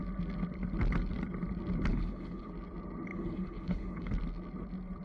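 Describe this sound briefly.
Electric bike riding along a paved road: a steady motor hum over heavy low rumble from wind on the microphone and tyres on the road, with scattered clicks and rattles.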